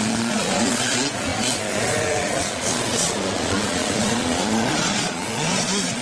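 Several kids' mini motocross bikes riding around a dirt track, their engines overlapping and revving up and down in pitch as the riders accelerate and ease off.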